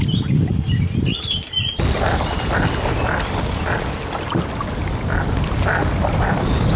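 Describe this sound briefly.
Animal calls from the bank, repeated many times.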